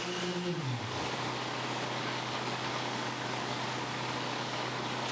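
Concrete mixer truck's engine running at high revs, dropping to a lower idle about half a second in and revving back up near the end, over a steady rushing noise, as concrete is discharged down the truck's chute.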